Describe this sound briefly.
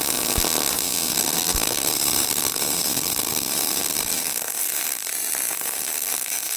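MAG (gas-shielded wire) welding arc running steadily as a vertical-up weave bead is laid on 3 mm steel sheets with an air gap, at about 62 amps and 16 volts.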